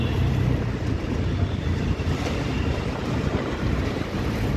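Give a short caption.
Auto-rickshaw engine running as the rickshaw drives through city traffic, its engine note shifting as it speeds up and slows, with road noise around it.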